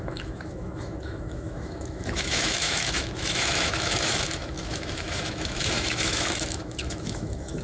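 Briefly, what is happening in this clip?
Eating from a plastic takeaway box: a plastic spoon scraping and clicking against the tray, with chewing, over a steady low hum in the room.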